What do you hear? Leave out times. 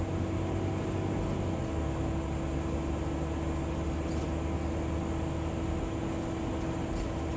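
Volvo B9TL double-decker bus heard from the upper deck while under way: the engine runs with a steady whine of the kind enthusiasts call a 'hoover', like a vacuum cleaner.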